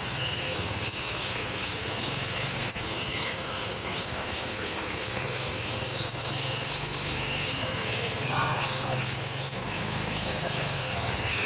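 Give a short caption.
Steady, high-pitched drone of a forest insect chorus.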